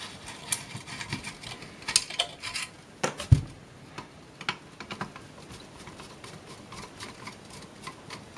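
Screwdriver backing long screws out of a plastic heater housing: scattered small clicks, taps and scrapes of metal on plastic, with one louder knock about three and a half seconds in.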